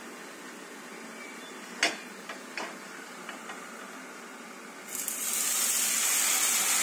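A few light knocks, then about four and a half seconds in, water poured into the hot oiled pan of frying jiaozi sets off a sudden, loud, steady sizzling hiss: the steaming stage of steam-fried dumplings.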